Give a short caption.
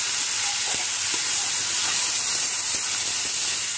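Julienned carrots sizzling in a steel kadhai on a gas stove.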